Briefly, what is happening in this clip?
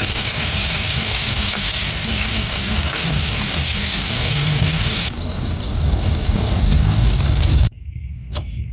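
Largemouth bass fillets frying in butter in a cast iron skillet: a steady hiss with scattered pops.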